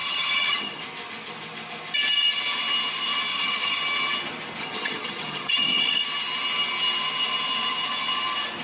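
Biro 3334 meat band saw running with a steady hum while its blade cuts a wooden block in repeated passes. Each cut starts sharply with a high, ringing whine that lasts two or three seconds and fades: one dies away near the start, and new ones begin about 2 and 5 seconds in.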